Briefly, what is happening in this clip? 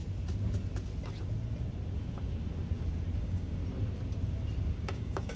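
Kitchen knife cutting fried banana on a plastic cutting board: scattered knocks of the blade on the board.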